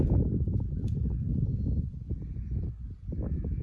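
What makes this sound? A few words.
wind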